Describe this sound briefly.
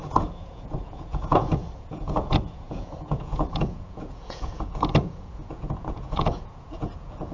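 Plastic string-trimmer head being pushed down and spun by hand to wind trimmer line onto the spool.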